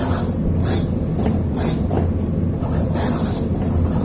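Small hobby servos of an FPV camera gimbal whirring in short scratchy bursts, several times, as the camera is panned and tilted, over a faint low hum.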